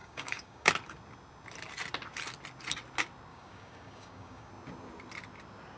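Small metal hardware and hand tools clinking and rattling as they are handled. A series of sharp clinks comes in the first half, the loudest about half a second in, followed by a few faint ticks later.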